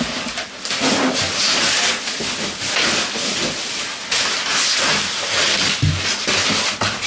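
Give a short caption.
Packing foam being cut and pulled out of a shipping box: irregular scraping and rustling with a few dull knocks.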